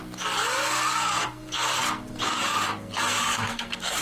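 Cordless drill with a spade bit boring a hole through the wall of a plastic five-gallon bucket, the trigger run in several bursts with short stops between.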